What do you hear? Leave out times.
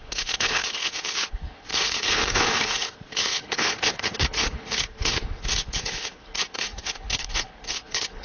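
MIG welder arc crackling in stop-start bursts.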